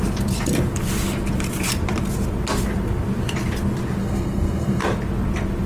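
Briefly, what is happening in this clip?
Sealed trading-card boxes being handled and set down on a table: scattered soft knocks and clicks with faint rustling.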